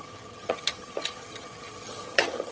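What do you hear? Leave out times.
Dell Optiplex GX280 desktop running just after power-on, its fans giving a steady hum: the newly fitted 160 W power supply is working. Scattered light clicks and rustles.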